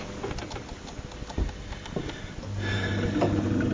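A few light knocks and taps, then, about two-thirds of the way in, an electric potter's wheel starts up and its motor hums steadily, with one sharp knock soon after.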